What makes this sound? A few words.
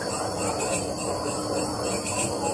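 insect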